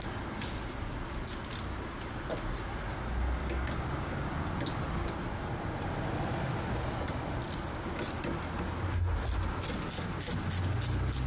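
Small metallic clicks and taps from hand work on a car's rear suspension: a loosened bolt and a metal bracket being handled at the ABS sensor. There is one heavier thump about nine seconds in, and a steady low hum comes in near the end.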